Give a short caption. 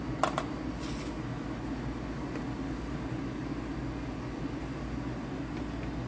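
Steady mechanical hum.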